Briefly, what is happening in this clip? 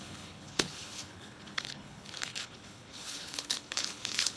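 Weed puller working in garden soil to pull up lesser celandine: soil and roots crackling and tearing and leaves rustling in short scattered bursts.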